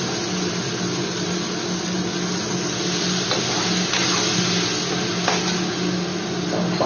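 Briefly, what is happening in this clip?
Slotted steel spatula stirring and scraping an onion-tomato masala gravy in an iron kadai, with light clicks of metal on the pan and the gravy sizzling in its oil, over a steady low hum.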